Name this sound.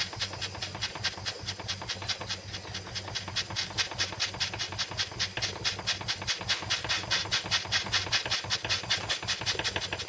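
torch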